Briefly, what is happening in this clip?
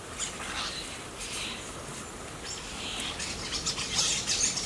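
Starlings, adults and juveniles in a flock, giving scattered short, faint calls and chirps.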